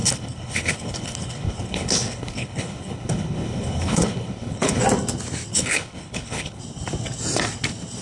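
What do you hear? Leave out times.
Bicycle being moved about on a carpeted floor close by.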